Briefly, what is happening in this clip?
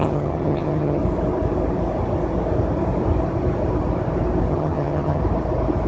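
Steady low rumble of a moving bus or train, heard from inside the passenger cabin, with a constant hum running through it.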